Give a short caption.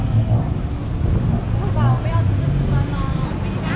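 Busy city street: a steady low rumble of road traffic under bursts of people talking close by.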